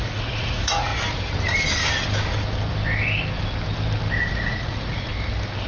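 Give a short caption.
Thick coconut-milk stew simmering in a stainless steel saucepan, bubbling as it reduces and turns creamy.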